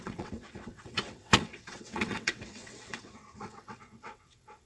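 A dog panting, with a few light knocks and one sharper knock about one and a half seconds in; it goes quiet near the end.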